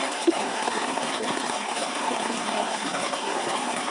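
Water gushing steadily from a pipe into a concrete irrigation tank, with a brief knock about half a second in.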